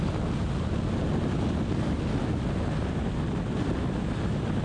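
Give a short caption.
Steady low rumble of wind buffeting the microphone, mixed with road and tyre noise from a car driving along a city street.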